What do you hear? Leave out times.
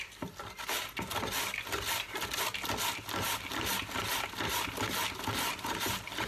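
A head of white cabbage being shaved into thin shreds on a stainless steel GEFU mandoline slicer.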